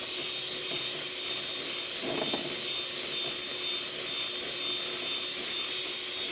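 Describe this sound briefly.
Electric hand mixer running steadily, its beaters whisking eggs and sugar into sponge-cake batter in a glass bowl: a steady motor whine over a whirring hiss, with a few light knocks.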